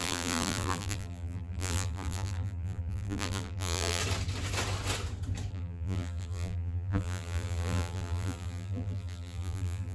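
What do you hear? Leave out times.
Paper and plastic grocery packaging rustling and crinkling as items are handled and lifted out of a paper shopping bag. The sound comes in several bursts.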